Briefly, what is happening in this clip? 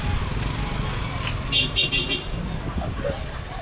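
Busy street ambience: car and motorbike traffic with distant voices, over a steady low rumble.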